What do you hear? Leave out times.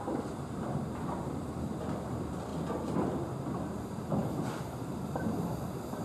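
LMS Hughes Fowler 'Crab' 2-6-0 steam locomotive No. 13065 running slowly through the station, its wheels clicking over the rails.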